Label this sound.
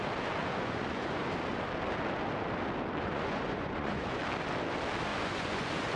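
wind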